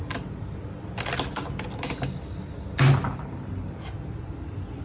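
Light plastic clicks and taps as a coffee capsule is put into the capsule chamber of a Scishare capsule coffee machine, then one loud clack a little past halfway as the machine's lid is pressed shut.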